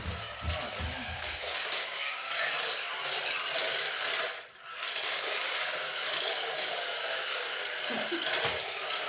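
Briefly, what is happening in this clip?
Battery-powered Smart Steer Lightning McQueen toy car driving on a tile floor.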